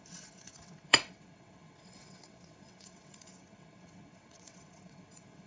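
A single sharp clink against a ceramic plate about a second in, as a raw steak is handled and turned on it, with faint rustling of hands and seasoning flakes around it.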